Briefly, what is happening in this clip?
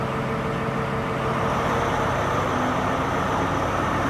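Class 43 HST power car's diesel engine idling with a steady low hum.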